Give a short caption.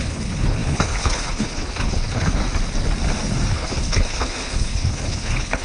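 Wind rushing over the camera microphone of a downhill mountain bike at speed, with the bike rattling and knocking over rough ground and jumps.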